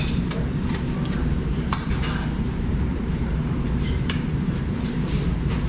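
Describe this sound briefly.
Forks and spoons clinking against ceramic plates and bowls as people eat: several short sharp clinks scattered through, over a steady low rumble.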